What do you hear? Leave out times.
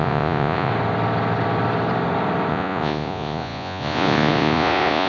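Drag-racing cars' engines idling steadily at the starting line.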